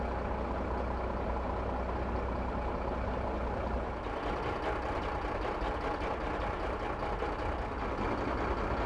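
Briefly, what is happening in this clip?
Fire engine's diesel engine idling steadily, a low constant hum under a broad wash of outdoor noise.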